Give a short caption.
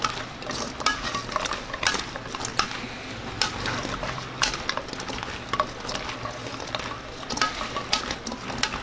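Fried chicken for dakgangjeong being stirred in a metal pan.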